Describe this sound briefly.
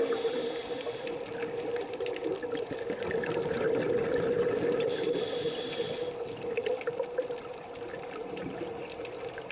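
Scuba diving underwater, with a diver's regulator breathing.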